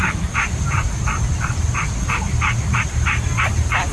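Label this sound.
dog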